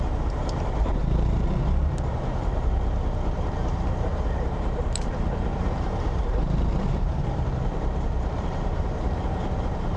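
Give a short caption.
Boat engine running at a steady, even drone.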